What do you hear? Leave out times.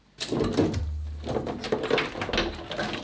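Volvo 740 engine wiring harness being dragged out of the engine bay.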